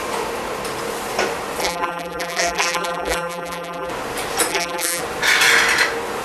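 Small metal clicks and knocks as a circuit board is fitted into the board supports and clamps of a BGA rework station, with a short scraping rustle near the end. A faint steady hum runs underneath.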